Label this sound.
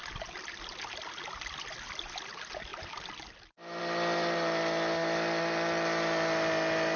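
chainsaw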